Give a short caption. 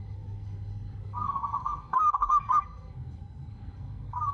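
Zebra doves (perkutut) cooing.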